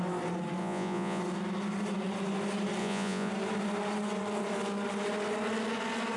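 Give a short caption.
A pack of mini stock race cars on a dirt oval, several engines running hard at once. Their overlapping notes rise and fall in pitch as the cars lift for the turns and accelerate out of them.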